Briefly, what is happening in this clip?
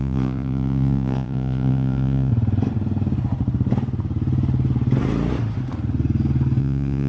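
Yamaha Raptor 660 quad's single-cylinder four-stroke engine running as it is ridden.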